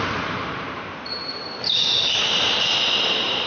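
Sneakers squeaking on a hardwood basketball court as players break into motion: a loud cluster of high squeaks starts about halfway through and goes on for about two seconds.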